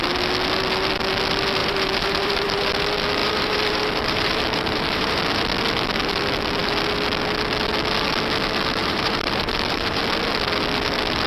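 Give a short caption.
Yamaha FZR400 race bike's inline-four engine running at high revs, its pitch held nearly steady with a few small dips, under heavy wind rush on the onboard microphone.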